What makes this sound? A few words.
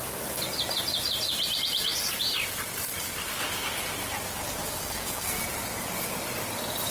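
trill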